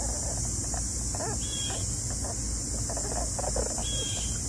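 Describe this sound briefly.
Steady evening chorus of crickets, a continuous high-pitched hiss, with a few short high chirps scattered through it.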